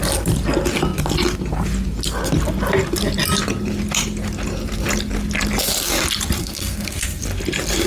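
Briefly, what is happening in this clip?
Close-up eating sounds: spaghetti being slurped and chewed, crisp spring rolls bitten, and forks clicking against plates, in many short sharp clicks with a few louder knocks.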